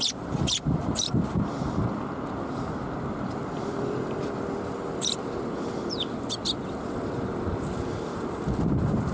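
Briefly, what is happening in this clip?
Eurasian tree sparrows chirping.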